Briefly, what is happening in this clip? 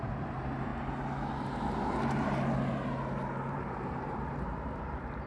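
Porsche Taycan electric car driving past on a tarmac road.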